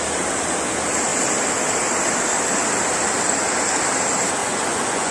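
Mountain river rushing steadily over rocks, a constant even rush of water.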